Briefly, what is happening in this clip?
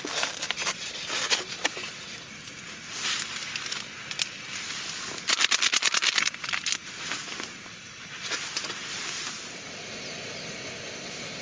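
Plastic film and lid of an instant cup ramen crinkling and crackling as it is unwrapped and peeled open.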